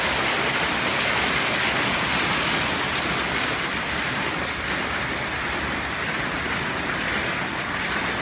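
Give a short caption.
Stone courtyard fountain with water splashing into its basin.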